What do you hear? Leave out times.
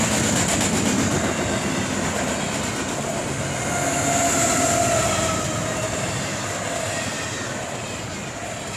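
Double-stack intermodal freight train passing close by, steel wheels rumbling and clicking over the rails.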